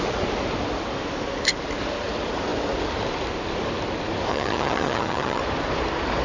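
Sea surf washing steadily against shoreline rocks, with a single sharp click about one and a half seconds in.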